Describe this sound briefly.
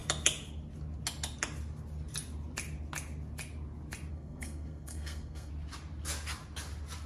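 Scattered sharp clicks and taps over a steady low hum.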